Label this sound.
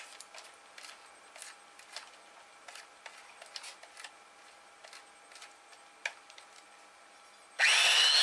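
hand mixer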